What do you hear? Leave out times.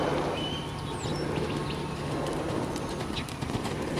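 A horse's hooves beating on sand footing as it canters on the lunge line.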